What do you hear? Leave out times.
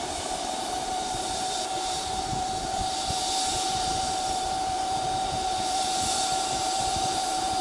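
Air ambulance helicopter running on the ground: a steady high turbine whine over a continuous rushing noise.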